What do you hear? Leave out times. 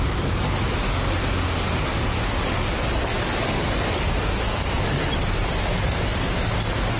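Car driving along a road, heard from inside the cabin: a steady engine hum under tyre and wind noise.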